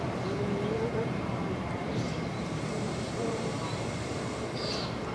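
Steady background noise with faint, distant voices, and brief faint high chirps about two seconds in and again near the end.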